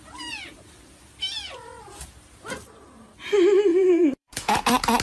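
Cats meowing: two short meows whose pitch falls, then a louder, longer meow with a wavering pitch about three and a half seconds in.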